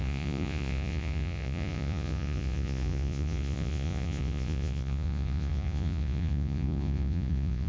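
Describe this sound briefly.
Cars with V8 engines running at low speed, with a few revs that rise and fall in pitch.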